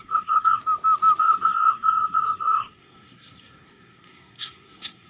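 A quick run of about fifteen short, high whistled chirps, about five a second, lasting about three seconds, followed by a few sharp clicks.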